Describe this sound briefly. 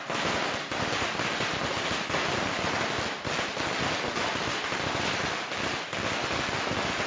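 A Standard Fireworks 3000-cracker string (wala) bursting along the road.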